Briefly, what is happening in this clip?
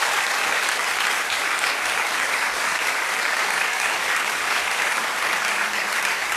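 Audience applauding: many hands clapping together in a dense, steady wash.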